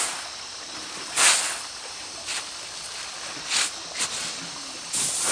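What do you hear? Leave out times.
Large woven winnowing fan swung by hand over threshed rice, making a series of short airy whooshes.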